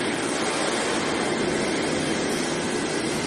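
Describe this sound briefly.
Steady roar of a running induction heat treatment line for oil drill pipe, with faint high steady whine tones over the machinery noise.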